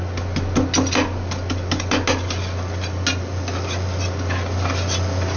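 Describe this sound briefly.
Two steel spatulas chopping and scraping Oreo cookies in liquid ice cream base on a stainless steel cold plate.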